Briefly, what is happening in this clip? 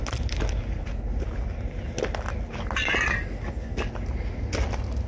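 Footsteps crunching on gravel, irregular short crunches and clicks over a steady low rumble.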